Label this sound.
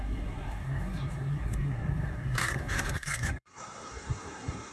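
plastic wrapper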